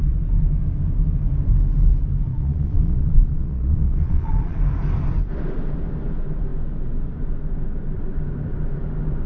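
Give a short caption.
Steady low rumble of engine and road noise inside a moving car's cabin.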